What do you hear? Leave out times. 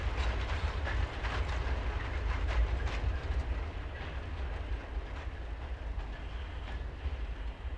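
Train of loaded cement hopper wagons rolling past, their wheels clattering rhythmically on the track, the clatter fading steadily as the train moves away.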